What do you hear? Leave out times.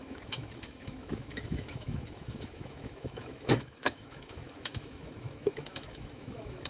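Scattered metal clicks and clinks as an Allen key turns bolts and the tool retainer is fitted on a Makita HM1306 demolition hammer.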